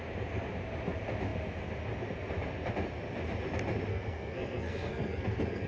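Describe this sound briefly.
Yokohama Municipal Subway 3000A-series train running through a tunnel: steady rumble of wheels on rail, with the tones of its Mitsubishi GTO-VVVF inverter and traction motors.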